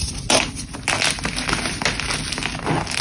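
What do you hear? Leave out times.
Dyed gym chalk crushed and crumbled by hand: irregular sharp snaps as pieces of the blocks break, with soft crunching and gritty sifting of chalk lumps and powder in between.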